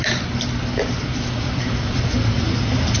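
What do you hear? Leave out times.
A steady low hum, slowly growing louder, with a few light clicks and ticks over it.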